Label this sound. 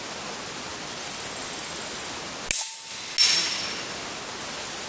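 air rifle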